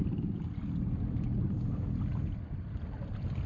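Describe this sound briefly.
Inflatable rubber boat under way: wind buffeting the microphone and water rushing against the hull, with an outboard motor running underneath.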